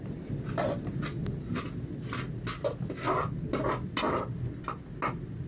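Metal spoon scraping and clinking against a metal cooking pot as cooked rice is scooped out onto a plate: a run of short, irregular clinks and scrapes.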